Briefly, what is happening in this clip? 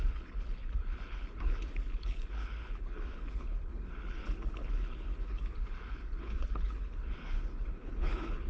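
Wind buffeting the microphone over water sloshing around a stand-up paddleboard at sea, with a few sharp knocks.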